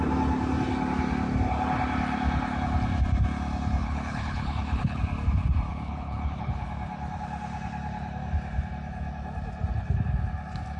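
A small engine running steadily, its pitch wavering slightly, with a few low thumps of wind on the microphone.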